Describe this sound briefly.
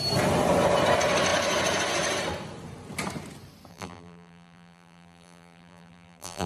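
Semi-automatic paper tube cutting machine slicing long paper tubes into short lengths with its row of circular blades.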